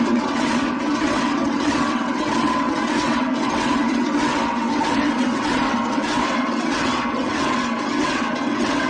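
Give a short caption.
Many large Swiss Treicheln (sheet-metal cowbells) swung in unison by a marching group. They clang in a steady, even rhythm that goes on without a break.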